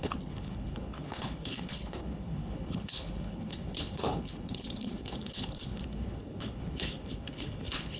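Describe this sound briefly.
Small screwdriver working screws out of an HP ProBook 440 G4's bottom case.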